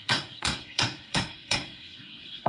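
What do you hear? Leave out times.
Hammer blows knocking the drive flange off the pinion shaft of a Series 1 Land Rover rear differential.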